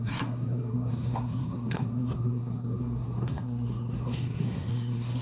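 A steady low hum, with a few faint clicks and taps, the clearest about two seconds in.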